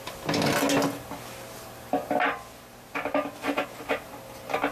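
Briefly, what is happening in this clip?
Handling sounds of a metal gas can and its spout.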